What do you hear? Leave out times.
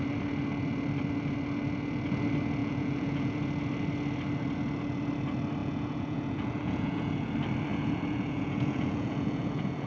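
Diesel locomotive idling at standstill: a steady engine hum with a constant higher whine over it.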